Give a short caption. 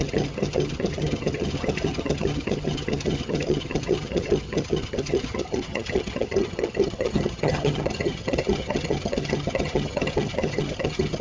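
Model Rider hot-air engine running, its linkages giving a rapid, even mechanical clatter.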